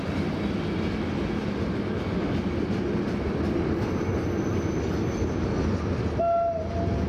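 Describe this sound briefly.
Container freight train's wagons rolling past on the track beside the platform.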